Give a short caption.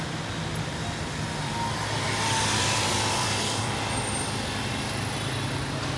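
Road traffic: a steady low engine hum.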